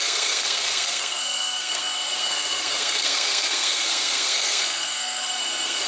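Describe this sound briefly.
Power drill boring a large hole into the solid wooden hull of a model ship, hollowing it out. It runs steadily under load.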